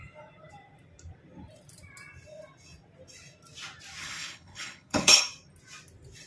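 Kitchen dishes and utensils being handled: light clinks and scrapes, a rustling scrape about three and a half seconds in, then a louder clatter a little after five seconds.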